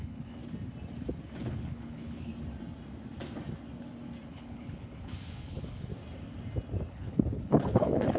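Distant International Heil Durapack 5000 rear-loader garbage truck running, with a few light knocks. A short burst of high air hiss comes about five seconds in, and the rumble grows louder near the end.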